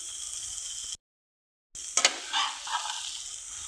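A wok of kala chana ghugni sizzling steadily, with the gas just turned off, as dalmoth is added. The sound cuts out briefly about a second in. It then comes back with a spatula scraping and stirring through the mixture.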